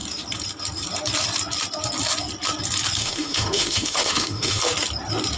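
Plastic lamination pouches and their clear plastic packet being handled: crinkling and rustling with a few sharp clicks and ticks, the louder ones about two to five seconds in.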